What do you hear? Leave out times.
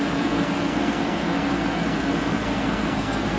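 Diesel engine of a Mitsubishi Fuso dump truck running while its hydraulic hoist tips the bed up to unload.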